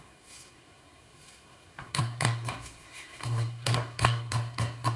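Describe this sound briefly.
A hake, the flat urushi lacquer brush, being scraped and pressed against a hard work plate with a wooden spatula as it is cleaned.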